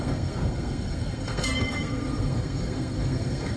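Vintage tram running on rails with a steady low rumble. About one and a half seconds in, a single metallic ding rings out and fades over about a second.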